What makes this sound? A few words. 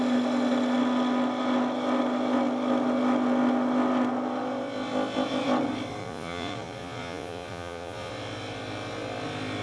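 wood lathe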